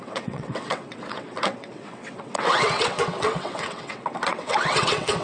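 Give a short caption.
A 5,000-watt portable generator's engine being pull-started on natural gas through a conversion kit: rope pulls.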